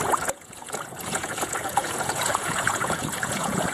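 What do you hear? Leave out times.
Water rushing and gurgling along the hull of a small Bauer 10 sailing dinghy under way, a continuous wash.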